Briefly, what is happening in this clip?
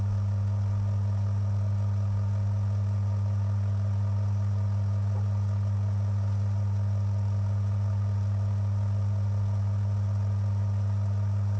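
Electric motor of a bench Timken-style friction tester running steadily with no load, a loud even hum, during the machine's no-load break-in of its brass test roller.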